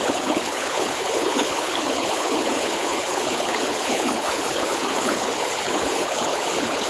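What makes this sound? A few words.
stream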